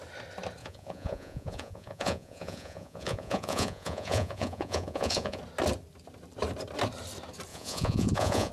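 Plastic case of a Commodore MPS 1500C dot-matrix printer being pushed and fitted back over its mechanism by hand: irregular plastic clicks, knocks and scraping, with a heavier bump and a cluster of knocks near the end.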